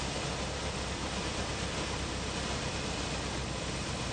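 Super Patriot STOL Cub's piston engine and propeller running steadily on a slow landing approach just above the grass, heard from outside under the wing with a constant rush of wind over the microphone.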